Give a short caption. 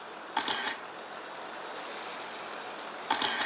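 Electric RC stadium trucks with 13.5-turn brushless motors racing on a dirt oval: four short bursts of motor and tyre noise as trucks pass close, over a steady background hum.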